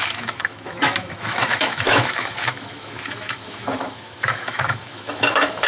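Dishes and utensils being washed in a kitchen sink under a running tap, with water splashing and irregular clinks and knocks of dishware.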